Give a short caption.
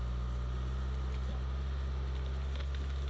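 Caterpillar D4C crawler bulldozer's four-cylinder diesel engine running hard under load while the blade pushes against a tree and its root ball.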